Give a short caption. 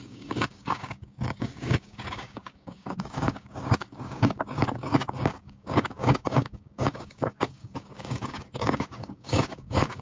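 Chinese cleaver chopping meat on a cutting board.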